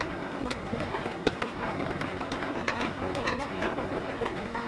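Steady storm noise outdoors, a rain-like hiss, with scattered short high chirps and crackles.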